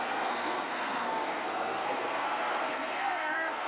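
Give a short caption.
Stadium crowd cheering and yelling, many voices at once, loud throughout.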